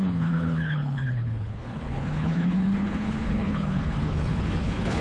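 Hyundai i20N's turbocharged four-cylinder engine launching from a standstill: the revs sag as the car pulls away, with a short tyre squeal about half a second in, then climb again and drop at an upshift about three and a half seconds in.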